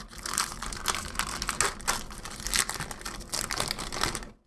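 Foil wrapper of a Magic: The Gathering Double Masters booster pack crinkling as it is torn open and pulled off the cards, a dense run of crackles that stops just before the end.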